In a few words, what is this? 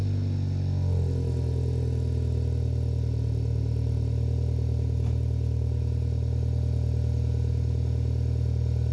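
car engine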